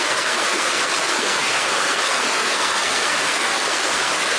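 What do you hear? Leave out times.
Shallow, rocky stream flowing over stones: a steady, even rush of water.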